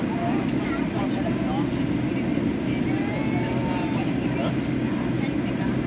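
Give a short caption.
Steady cabin noise of a Boeing 737 airliner on its landing approach: the even hum of the jet engines and rushing air, with faint passenger chatter underneath.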